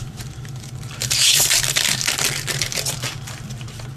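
Foil wrapper of a Pokémon TCG booster pack crinkling and tearing as it is opened, loudest from about one to three seconds in.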